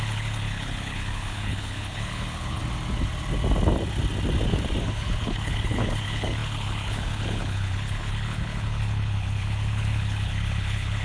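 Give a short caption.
Triumph Daytona Moto2 765's three-cylinder engine idling steadily through an Arrow exhaust.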